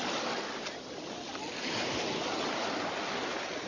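Sea waves washing onto a sandy beach, a steady surf that swells louder about halfway through.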